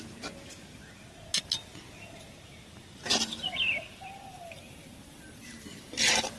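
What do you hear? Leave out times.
Metal utensils clinking and scraping while curry is served with a steel ladle from an aluminium pan into steel bowls.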